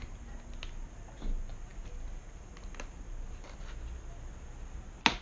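Cardboard box being opened by hand, its lid tabs worked loose: small scattered clicks and rustles of cardboard, with one sharp snap about five seconds in.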